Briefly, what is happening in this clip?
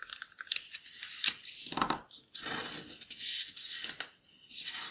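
A sheet of paper being folded by hand into a paper airplane: crisp rustling and crinkling in irregular bursts as flaps are folded over and creases pressed flat.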